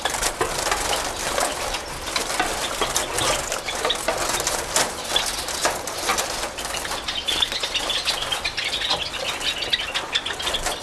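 Java sparrows fluttering and scrambling in a wire cage as a hand reaches in to catch them: a continuous run of rustling, wing flaps and light knocks against the mesh, with short high chirps now and then.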